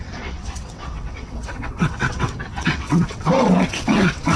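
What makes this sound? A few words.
dog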